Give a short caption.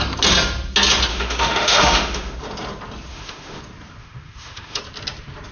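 Steel lifting chains rattling, clinking and scraping against each other and the engine as they are wrapped around it for hoisting.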